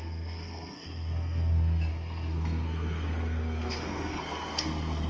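Diesel engine of a Hino six-wheel cargo truck running as the truck pulls slowly past; a deep, steady drone that swells loudest about one and a half seconds in. A few brief sharp clicks sound over it.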